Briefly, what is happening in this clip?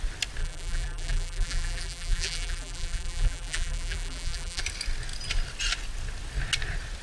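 Ice axe picks and crampon front-points biting into hard snow and ice.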